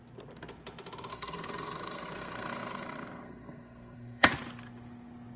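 Lid of a stainless-steel step trash can closing: rapid ticking for about three seconds as it lowers, then a single sharp clack as it shuts.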